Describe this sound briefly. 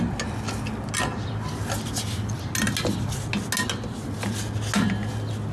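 Sharp metallic clicks and clinks, about nine at irregular intervals, as a screwdriver and spring tool work at a stubborn drum-brake shoe hold-down spring and pin that won't pop free.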